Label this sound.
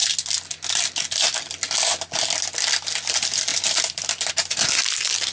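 foil wrapper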